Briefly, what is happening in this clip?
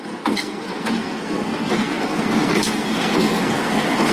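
Victorian Railways Y-class diesel-electric shunting locomotive passing close at low speed, its diesel engine running with the wheels clicking over rail joints.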